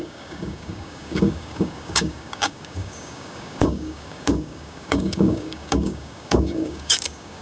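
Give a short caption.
Ontario RTAK II, a large fixed-blade knife, chopping into a fallen log.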